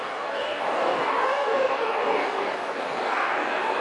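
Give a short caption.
Busy hubbub of many children's voices, chattering and calling out in a large indoor play area, with an occasional high squeal.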